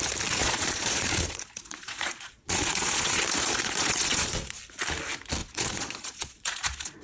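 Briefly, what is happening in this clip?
Clear plastic packaging crinkling and rustling as a diamond-painting kit's contents, small zip bags of drills and a paper legend, are pulled out and handled.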